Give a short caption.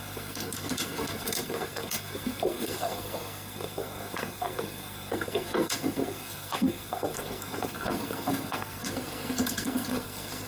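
The cover and case of a Unitra ZRK M8047 cassette deck being fitted and handled: scattered light clicks, taps and scrapes.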